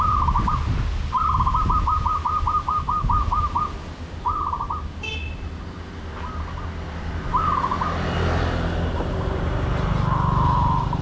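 Wind buffeting the microphone with a low rumble, over a bird calling: short groups of quick repeated notes, and near the start a longer run of about a dozen notes, each rising and falling in pitch. One sharp click about five seconds in.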